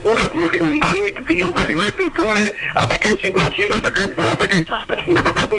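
A person talking continuously, with no pauses.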